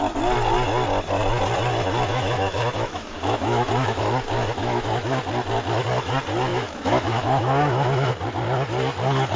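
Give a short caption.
Small engine of a power yard tool running steadily, its note wavering a little with load.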